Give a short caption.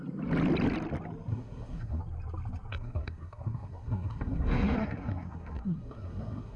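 Scuba regulator exhaust bubbles heard underwater.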